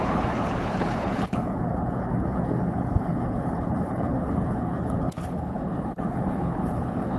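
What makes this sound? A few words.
traffic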